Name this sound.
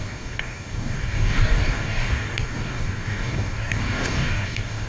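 skiing on snow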